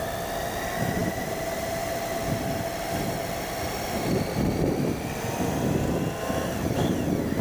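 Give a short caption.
Triumph Tiger 800 XCx's three-cylinder engine accelerating as the motorcycle picks up speed.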